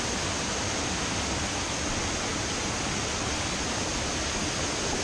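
A swollen river rushing steadily, its water running high.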